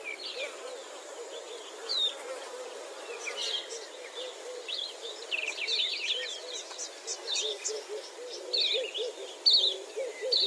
Soundscapes > Nature
Birds Bontebok NP South Africa
Diverse birdsong in the early afternoon near the Breede River in Bontebok National Park, Swellendam, South Africa. Recorded with Clippy Em272s on 20 January 2025.
birds, nature